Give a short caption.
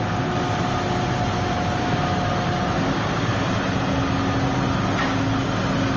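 Mobile crane's engine running steadily as it holds and lowers a suspended roof section.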